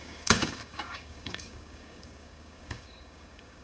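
Handling noises as a plastic fashion doll is moved about: a sharp knock about half a second in, then a few smaller clicks and taps.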